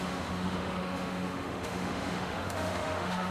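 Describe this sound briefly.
Badminton play in a large indoor hall: scattered sharp racket hits on shuttlecocks and footsteps on the court over a steady hum.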